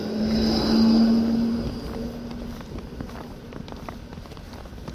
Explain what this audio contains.
Soundscapes > Urban
Tampere tram recording